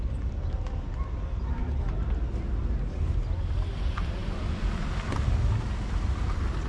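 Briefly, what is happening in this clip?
Outdoor show-field ambience: a steady low rumble of wind on the microphone under distant, indistinct voices.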